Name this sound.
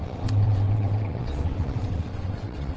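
rumble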